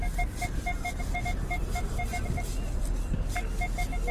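Minelab Equinox metal detector giving rapid, irregular short beeps, all at the same mid pitch, as its coil is swept over the grass, with a pause of about a second past the middle.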